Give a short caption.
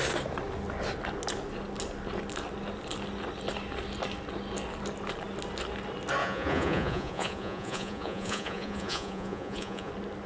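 Close-miked chewing of rice mixed with curry, with many short wet mouth clicks and lip smacks, and fingers mixing rice on a steel plate between mouthfuls.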